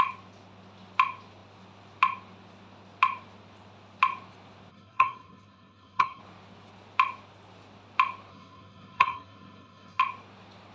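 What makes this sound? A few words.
metronome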